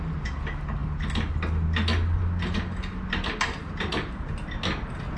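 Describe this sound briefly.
Hydraulic floor jack being pumped under a car, with repeated mechanical clicks from its handle and pump.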